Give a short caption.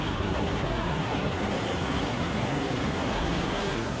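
Ocean surf washing onto a sandy beach, a steady rushing noise, with wind buffeting the microphone.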